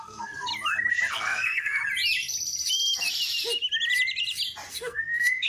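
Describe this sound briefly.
White-rumped shama (murai batu), a caged songbird, singing without a break: a long, varied run of rapid trills, clear whistles and chattering phrases.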